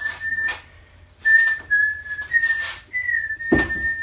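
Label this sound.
whistle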